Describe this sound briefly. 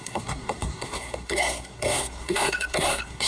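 An aluminum ruler stirring thick epoxy coating in a metal paint can, a run of light clicks and scrapes of metal against the can.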